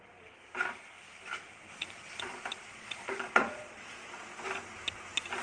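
A steel spoon stirring vegetables and spice paste in a non-stick kadai, clicking and scraping irregularly against the pan. The stirring starts about half a second in.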